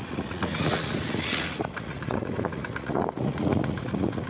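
Wind buffeting the microphone in gusts as the camera is carried along a road, over a low vehicle rumble.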